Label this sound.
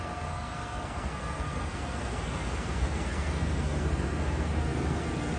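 machine hum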